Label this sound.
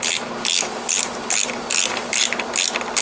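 ratchet wrench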